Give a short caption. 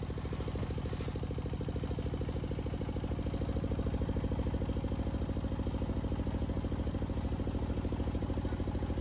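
Homemade table circular saw finishing a rip cut through a teak log.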